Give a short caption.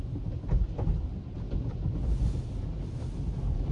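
Automatic car wash heard from inside the car's cabin.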